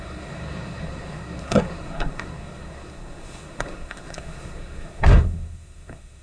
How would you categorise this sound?
Sound effects > Vehicles